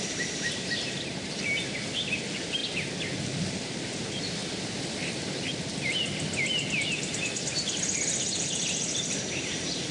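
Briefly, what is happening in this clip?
Steady rushing of a shallow stream over stones, with birds chirping on and off throughout.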